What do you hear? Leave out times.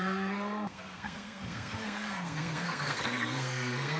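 Rally car engines revving hard through hairpin bends, the pitch climbing and dropping sharply with each gear change and lift off the throttle. Several short passes follow one another, the sound changing abruptly between them.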